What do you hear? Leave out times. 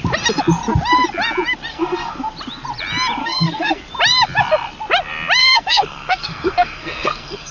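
Spotted hyenas calling during play: many short, high calls that rise and fall in pitch, coming in quick clusters.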